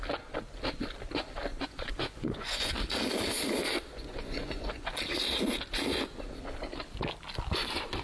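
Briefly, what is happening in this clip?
A person slurping spicy sauced noodles, with three long sucking slurps and wet chewing and lip smacks between them, close to the microphone.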